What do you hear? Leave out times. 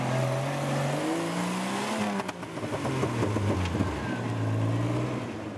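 Off-road Jeep Wrangler's 4.0-litre straight-six revving up and down again and again under load as it claws over a steep, rutted slope.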